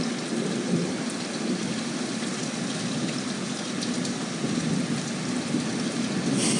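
Steady rain in a thunderstorm heard through an open window: an even hiss of falling rain with a low rumble beneath it. Two short, louder hissing bursts come near the end.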